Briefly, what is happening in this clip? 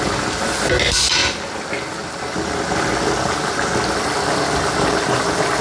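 Meat and tomato sauce simmering in a frying pan with a steady bubbling.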